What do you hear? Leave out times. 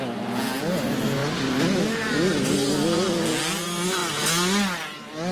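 Several youth dirt-bike engines revving hard, their notes overlapping and rising and falling as the riders accelerate over the rise and jump.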